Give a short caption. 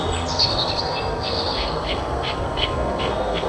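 Several small garden songbirds singing and calling, many short chirps and whistled phrases overlapping, over a steady background rush.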